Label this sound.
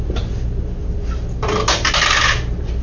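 clatter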